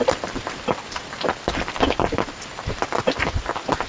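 Footsteps on a wet, muddy path strewn with dead leaves: irregular soft crackles and clicks as people walk, the woman ahead barefoot.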